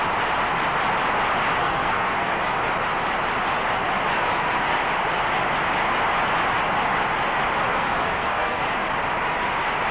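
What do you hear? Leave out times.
Steady crowd noise from a boxing arena, an even wash of sound without distinct shouts or blows.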